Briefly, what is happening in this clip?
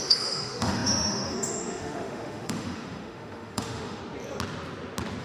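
Basketball game in a large gymnasium: the ball bouncing on the wooden floor again and again, with players' voices calling out across the reverberant hall.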